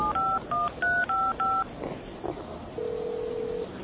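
Mobile phone keypad tones as a number is dialled: six short dual-tone beeps in quick succession, followed about a second later by one steady lower tone lasting just under a second.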